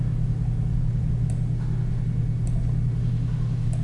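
A steady low hum of background noise, with a few faint, sharp clicks of a computer mouse spread across it.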